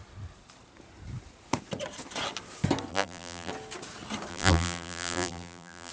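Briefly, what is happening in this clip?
Clicks and knocks of a truck hood's latches being released and the hood being handled.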